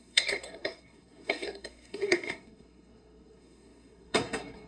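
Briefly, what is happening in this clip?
Kitchen clatter as small spice jars and utensils are picked up and set down beside the stove, in several short clinking bursts.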